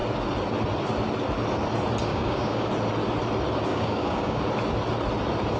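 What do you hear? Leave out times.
Steady background noise, an even low rumble and hiss with no clear tones, and a few faint clicks.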